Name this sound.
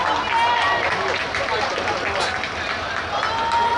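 cheering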